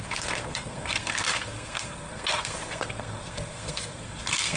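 Irregular clicks, taps and short rustles of kitchen handling, coming at uneven intervals, with a denser cluster near the end.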